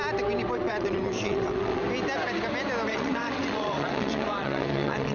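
A superbike engine running steadily under a conversation, its pitch dipping slightly about half a second in.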